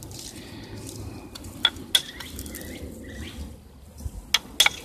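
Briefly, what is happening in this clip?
Antler punch tool striking a dark stone in flintknapping.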